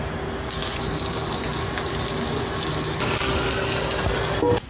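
A slice of meatloaf sizzling in hot fat in a cast iron skillet: a steady frying hiss with scattered sharp pops, growing louder about a second in.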